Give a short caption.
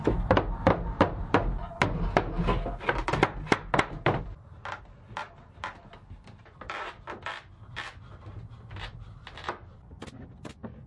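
A mallet knocking wooden strips into place, many quick knocks on wood in a row.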